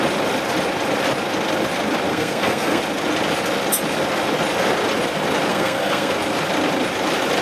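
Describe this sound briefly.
Narrow-gauge diesel locomotive DC121 running steadily, heard from inside its cab: engine drone mixed with the wheels rolling on the rails.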